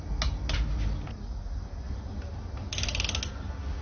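Ratchet torque wrench tightening the cylinder head bolts of a Yamaha XJ750 engine, first torque stage: a few sharp clicks in the first second or so, then a quick run of ratchet clicks about three seconds in.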